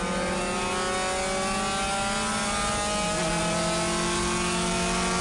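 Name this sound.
car engine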